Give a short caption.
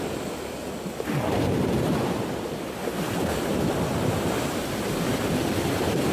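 Storm surf rushing up and washing against a seawall.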